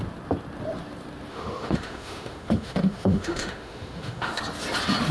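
A few soft, scattered knocks with some rustling: a handheld camera being moved and handled.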